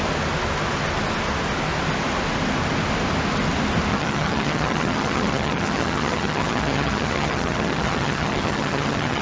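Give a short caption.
Steady rain falling, a constant hiss.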